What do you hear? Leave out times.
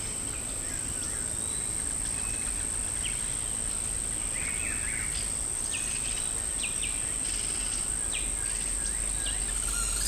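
Natural outdoor ambience.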